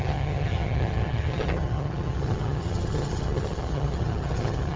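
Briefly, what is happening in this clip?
Cabin noise of a moving Isuzu minibus: steady engine and road rumble with scattered small rattles and clicks from the body.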